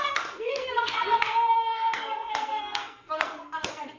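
A few people clapping their hands: sharp, irregular claps, about three or four a second, going on throughout.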